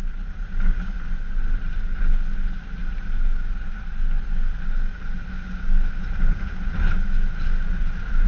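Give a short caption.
Pickup truck driving slowly on a rough dirt track while towing an off-road camper trailer: a steady low rumble of engine and tyres, with a steady whine above it and scattered short knocks and rattles from the bumpy ground.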